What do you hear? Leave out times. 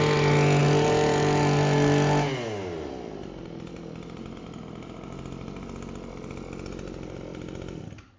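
Small two-stroke brush cutter engine, a Mitsubishi TB23, pull-started with a few quick tugs.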